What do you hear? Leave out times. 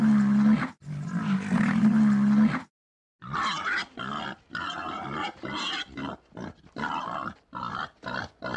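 A run of animal calls from several clips.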